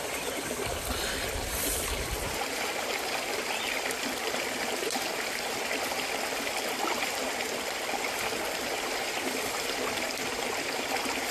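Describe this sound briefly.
A rocky stream flowing steadily.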